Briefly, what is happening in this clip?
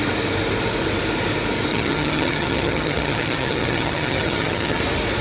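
A machine running steadily: a constant rushing noise with a faint low hum, unchanging throughout.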